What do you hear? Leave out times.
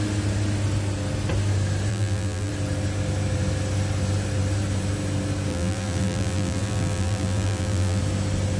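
Leyland truck's 411 engine running while the truck drives, heard from inside the cab as a steady low hum.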